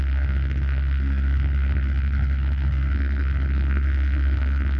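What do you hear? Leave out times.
MTD snowblower's 5 hp single-cylinder engine running steadily under load, throwing snow.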